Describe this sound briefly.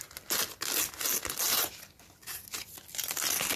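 A Topps sticker packet being torn open by hand: the paper-foil wrapper rips and crinkles in several irregular strokes, loudest in the first two-thirds.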